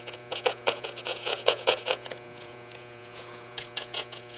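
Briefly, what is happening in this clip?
Small paintbrush dabbing and stroking on a stretched canvas.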